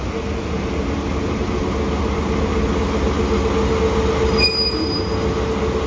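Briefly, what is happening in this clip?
DE10 diesel-hydraulic locomotive hauling six wagons, arriving at the platform: its engine rumble grows steadily louder as it approaches.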